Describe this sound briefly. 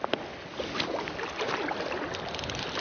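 Choppy lake water lapping and splashing against a stony shore in a strong headwind, with wind on the microphone.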